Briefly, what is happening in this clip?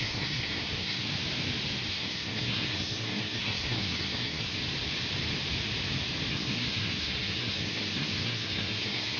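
Tall waterfall falling onto rocks: a loud, steady rushing noise with a low rumble underneath.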